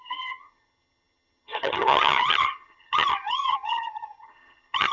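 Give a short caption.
Chihuahua howling in excitement.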